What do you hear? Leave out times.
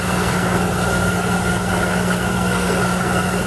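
Airmobil 432 pneumatic drilling rig running, a steady machine noise with a constant high whine.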